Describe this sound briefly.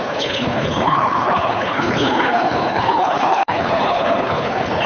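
Gymnasium crowd noise during a basketball game: spectators' voices calling out over each other, with a basketball bouncing on the hardwood court.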